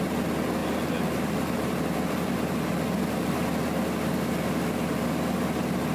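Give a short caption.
Light aircraft's propeller engine running steadily, a constant drone with low humming tones heard from inside the cabin.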